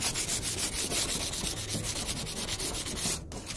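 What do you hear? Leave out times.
Number 100 sandpaper rubbed by hand over a rusty corrugated galvanized iron roof sheet, a steady scraping that takes off the surface rust.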